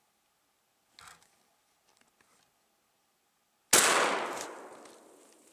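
A single gunshot from a hunting gun, about three and a half seconds in, echoing through the forest and fading over about two seconds; it is a shot at a hazel grouse that hits the bird.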